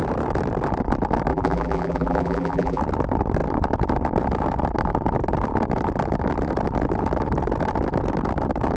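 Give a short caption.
Steady wind rumble on an action camera's microphone from riding a mountain bike at about 35 km/h, mixed with the tyres rolling over a dirt road. The noise is even throughout, with no breaks.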